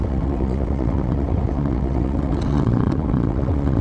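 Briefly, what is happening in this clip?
Detroit Diesel Series 60 diesel engine of a 2002 MCI D4000 coach running while the bus is under way, heard from inside the bus.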